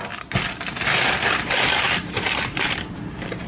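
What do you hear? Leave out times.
Kitchen handling noises.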